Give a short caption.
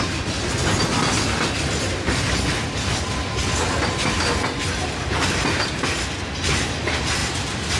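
Freight train of boxcars and autorack cars rolling past close by: a steady rumble with a constant, irregular clatter of steel wheels clicking over rail joints.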